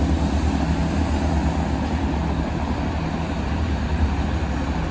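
Diesel engine of a Great Western Railway Networker Turbo multiple unit running with a steady low drone over the rumble of its wheels on the rails, growing slightly fainter as the train draws away.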